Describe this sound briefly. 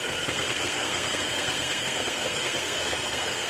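Electric stick (immersion) blender driving its chopper-bowl attachment, running steadily with a high whine as it purées banana, cocoa and milk.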